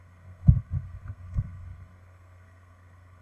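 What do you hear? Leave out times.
Computer keyboard keys pressed a few at a time, dull knocks with an occasional sharper click, over a steady low hum.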